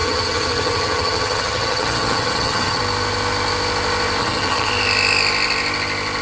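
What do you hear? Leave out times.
Milling machine running.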